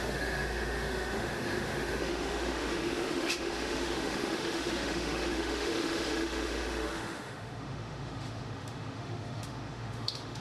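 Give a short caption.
Steady mechanical drone of commercial kitchen machinery with a low hum and a couple of steady tones.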